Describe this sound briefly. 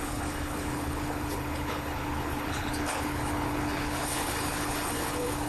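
Interior of a city transit bus: a steady engine drone with a constant whine, plus a few sharp rattles and knocks from the bus body.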